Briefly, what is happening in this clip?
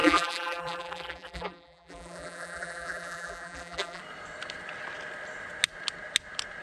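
Electric fillet knife running in three bursts with short pauses between, its motor buzzing steadily as it slices fillets off channel catfish.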